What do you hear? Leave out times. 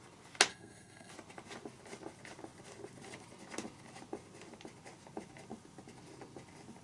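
Small screwdriver working a wing screw into a foam RC model airframe: quiet scraping and ticking.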